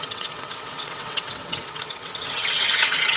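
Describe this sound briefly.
Water poured from a plastic bottle into a pot of hot olive oil and toasting tomato paste, hissing and sizzling with scattered crackles.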